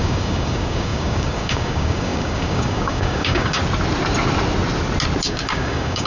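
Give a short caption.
A few scattered sharp clicks over a faint background.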